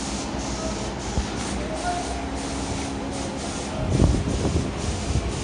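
Small diesel engine of an Iseki TS1610 tractor running steadily with an even pulsing, and a short patch of louder knocking about three and a half seconds in.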